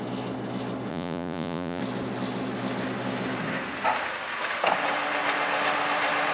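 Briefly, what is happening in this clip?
Sawmill machinery.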